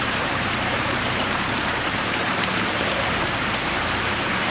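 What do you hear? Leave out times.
Steady rush of water in a shallow rocky creek.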